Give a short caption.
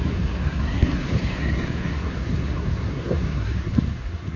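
Motor vehicle driving.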